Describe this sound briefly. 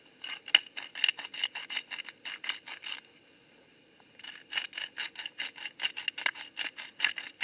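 Hand pepper mill being twisted over a cooking pot.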